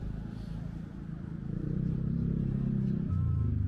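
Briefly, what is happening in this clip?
A road vehicle's engine revving and accelerating on the street alongside, loud.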